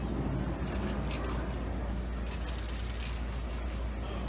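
Steady low rumble of distant jet aircraft, the Red Arrows' BAE Hawk T1 trainers flying over the harbour.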